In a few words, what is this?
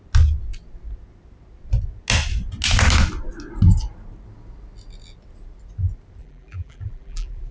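phone parts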